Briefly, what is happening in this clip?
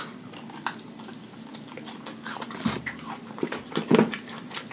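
Chewing and biting on fried chicken wings, with irregular crisp crunches and wet mouth clicks.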